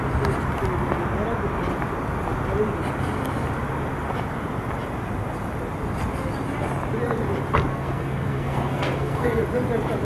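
Outdoor village street ambience: steady traffic noise with a low engine hum, and people talking indistinctly in the background, with a few light clicks.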